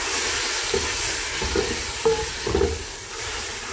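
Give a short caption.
Grated tomato and onion sizzling in hot oil in a metal pot.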